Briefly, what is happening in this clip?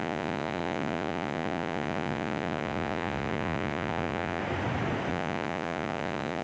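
Atlantic surf breaking on a sandy beach: a steady, unbroken rush of waves, with some wind on the microphone.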